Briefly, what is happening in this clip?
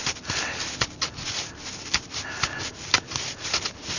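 Metal hook of a Swiss Army knife scraping and gouging wood in short, quick strokes, cutting the groove inside a wooden cup that will hold its bottom board.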